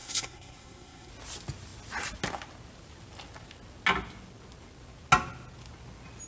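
A few separate metal clinks and knocks as a long breaker bar and deep-well socket are handled and fitted onto the rear lower shock bolt. The loudest knock comes about five seconds in.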